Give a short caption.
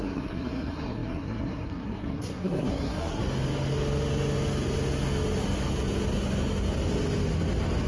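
Sydney Trains K set electric train running on the rails.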